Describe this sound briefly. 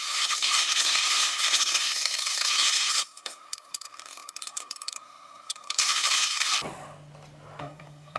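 Electric hand mixer beating pancake batter in a glass bowl, its motor whining steadily.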